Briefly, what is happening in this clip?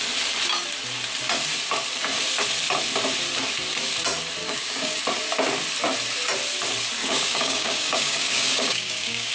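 Korean zucchini and sliced onion sizzling as they stir-fry in a nonstick frying pan.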